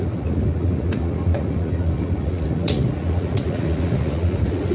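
Steady low rumble of wind over the microphone during a storm, with a few sharp ticks on top, the loudest about two and a half seconds in.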